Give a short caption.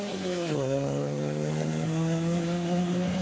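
Škoda Felicia rally car's engine revving hard through the gears on gravel, its note climbing and dropping sharply with each change, with tyre noise on the loose surface.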